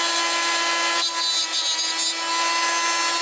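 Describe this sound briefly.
Straight die grinder with a cutoff wheel, spinning up to a steady high whine as it cuts.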